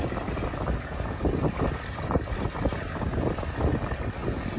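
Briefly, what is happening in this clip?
Low engine rumble with wind buffeting the microphone in irregular gusts.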